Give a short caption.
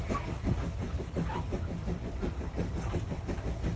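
Case steam traction engine working hard under load, its exhaust chuffing in a rapid, even beat as it pulls a gang plough through sod.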